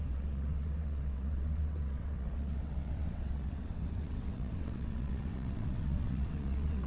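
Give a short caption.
Steady low engine hum of a motor vehicle idling, unchanging throughout.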